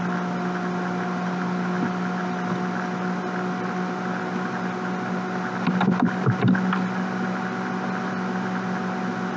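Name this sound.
computer mouse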